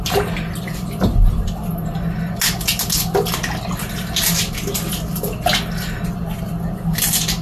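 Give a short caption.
Shredded cabbage being rinsed by hand in a pot of water in a kitchen sink: scattered splashes and wet rustles.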